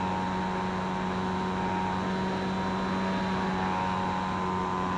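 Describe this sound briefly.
Brushless electric motor and propeller of a Multiplex FunCub RC plane in flight, picked up by a camera on the wing: a loud steady whine over rushing air.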